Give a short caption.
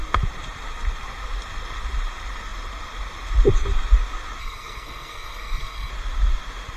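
Handling noise from a moving camera: low rumbling and rubbing.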